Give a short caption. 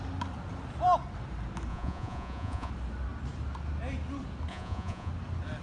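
Outdoor handball court ambience.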